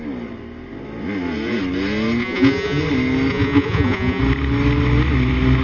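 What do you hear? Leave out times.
Enduro dirt bike engine running at a low level.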